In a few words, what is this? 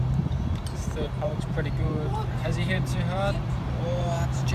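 voices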